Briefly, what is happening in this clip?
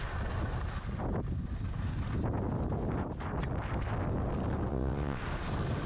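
Wind rushing over the microphone of a skier's action camera at speed, with Line skis sliding and scraping over packed, tracked snow.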